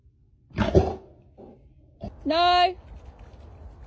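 A large dog gives one short, loud bark about half a second in. Later a person calls out once in a high, drawn-out voice.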